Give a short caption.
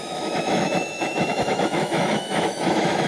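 Small jet turbine engine starting up: its whine climbs in pitch.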